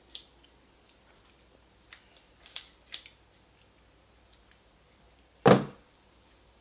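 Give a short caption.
Kitchen scissors snipping at the membrane and shell of a cooked lobster tail: a few small, crisp snips and clicks.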